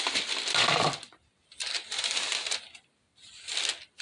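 White foam craft pieces (a foam heart on round foam boards) being handled: rubbing and scraping in three short bursts with silent gaps between, the loudest just under a second in.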